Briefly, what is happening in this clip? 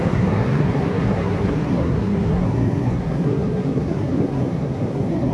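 Heavy Pacific surf breaking on the beach: a steady low rumble.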